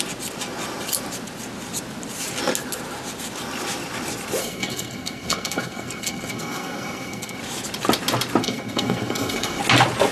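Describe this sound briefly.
Paracord being wrapped around a metal underfolder stock arm and pulled through a loop: faint rustling and scraping of the cord.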